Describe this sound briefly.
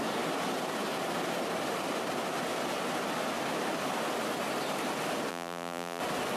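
Steady outdoor background noise: an even hiss with no distinct events.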